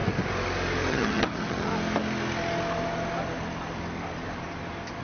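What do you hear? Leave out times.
Busy street-market ambience.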